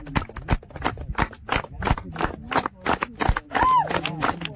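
A small group of people clapping: quick, uneven sharp claps, about five or six a second, with a brief high tone rising and falling about four seconds in.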